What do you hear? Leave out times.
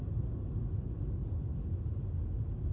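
Steady low rumble of a Mercedes-Benz car driving at road speed, heard from inside the cabin: road and engine noise.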